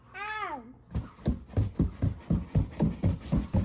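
A cat meows once, a short call that rises and then falls, from inside a closed cardboard box. Then a hand taps on the box's cardboard side in a quick, even rhythm, about four taps a second.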